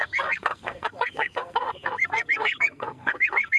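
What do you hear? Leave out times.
A gosling and chicks peeping.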